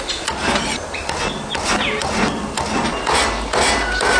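Chinese cleaver chopping through a poached whole chicken into a wooden chopping block. The strokes are sharp and steady, about two a second.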